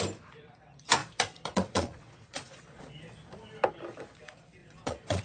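About a dozen irregular sharp taps and knocks close to the microphone, bunched around the second second and again near the end, with faint murmuring in between.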